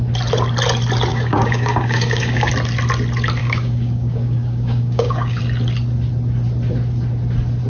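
Clear liquid poured from a glass measuring cup into a stainless steel saucepan of broth, splashing and trickling for about three seconds, with a sharp knock about one and a half seconds in. A short click follows a little later, over a steady low hum.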